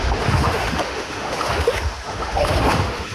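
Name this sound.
wading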